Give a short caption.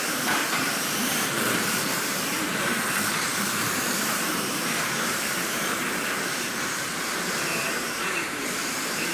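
Kyosho Mini-Z RC cars lapping a small indoor track: a steady whirr of small electric motors and tyres, with a few sharp clicks as cars hit the barriers. Short beeps sound a few times.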